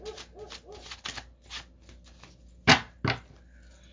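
Tarot cards being shuffled by hand: a quick run of light flicking clicks, then two sharp knocks close together about three seconds in.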